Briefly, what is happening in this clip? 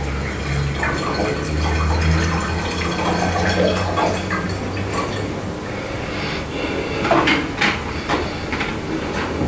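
Liquid solvent pouring from a plastic bottle through a plastic funnel into a glass flask, with a steady trickle and splash.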